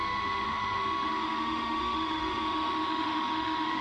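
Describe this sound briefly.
Cinewhoop FPV drone's brushless motors and ducted propellers whining steadily in cruising flight, the pitch wavering slightly with throttle.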